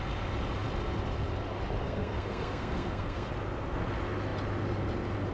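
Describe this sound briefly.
Small scooter running flat out at its top speed of about 30 miles an hour, a steady engine hum under heavy wind and road noise on the microphone.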